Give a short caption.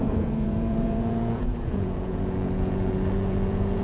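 Stock Toyota GT86's 2.0-litre FA20 flat-four engine heard from inside the cabin while lapping a circuit, its pitch climbing through the revs again and again and falling back between climbs, over a steady rumble of tyre and road noise.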